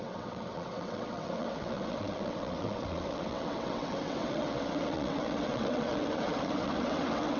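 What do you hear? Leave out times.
Engines of light trucks loaded with oil palm fruit bunches, running under load as they drive up a dirt road.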